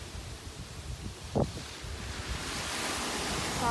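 Wind buffeting the microphone over the rush of ocean surf breaking, with one loud thump about one and a half seconds in; the surf's hiss grows louder over the last second or so.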